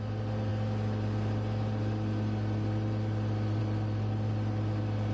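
Exmark zero-turn riding mower's engine running steadily at mowing speed, a constant hum with no change in pitch.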